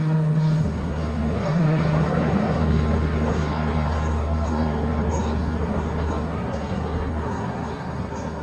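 A pot of chicken-feet soup boiling on the cooktop, a steady bubbling hiss over a low hum, with short high chirps scattered through.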